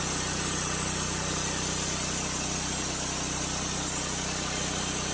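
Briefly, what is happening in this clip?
The gas engine of an SMG portable bandsaw mill runs steadily under load while the band blade saws lengthwise through a black spruce cant.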